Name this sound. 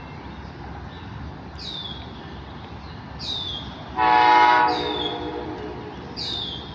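train horn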